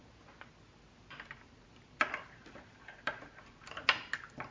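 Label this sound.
spoon on glass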